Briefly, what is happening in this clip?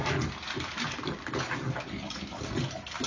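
A dog eating dry kibble from a metal bowl, with rapid, irregular chewing and crunching.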